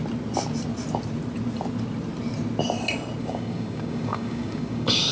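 A toddler drinking soup straight from a bowl, with small wet mouth and swallowing clicks. Two short, louder breathy gasps come near the end, the second as the bowl comes away from her mouth.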